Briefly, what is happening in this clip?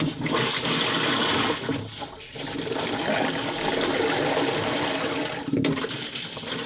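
Manual diaphragm bilge pump worked by hand lever to prime a 12V centrifugal ballast pump: repeated strokes with water gurgling and sloshing through the pump and hoses, and sharp clicks between strokes.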